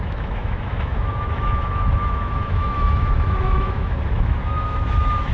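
Diesel locomotive air horn sounding for the grade crossing: one long blast of about three seconds, then a short one, over the steady low rumble of the approaching train.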